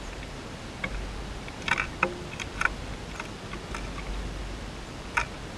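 A small brown sparrow pecking at the edge of a seed-strewn bird bath, a scatter of short sharp ticks, several close together about two seconds in and one more near the end.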